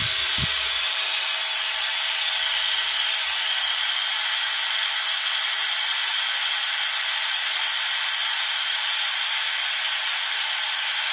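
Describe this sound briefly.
Slow-speed dental contra-angle handpiece spinning a size 2 Gates Glidden drill in a tooth's root canal. It gives a steady hissing whine while it clears out gutta-percha to open a post space.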